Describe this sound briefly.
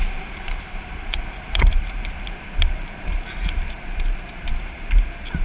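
Low uneven rumble with a few sharp knocks and clatters.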